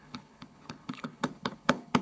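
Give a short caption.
Brass Schlage Everest lock cylinder being knocked to shake its pin stack out of the chamber.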